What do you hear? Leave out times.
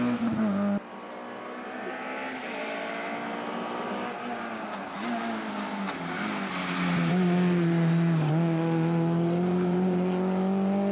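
Rally car engine at full throttle on a special stage.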